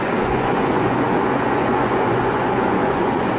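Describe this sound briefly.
Steady rushing background noise at an even level.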